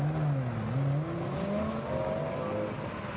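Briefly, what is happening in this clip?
Several sports-car engines revving and accelerating away one after another, their pitch rising and falling in overlapping sweeps.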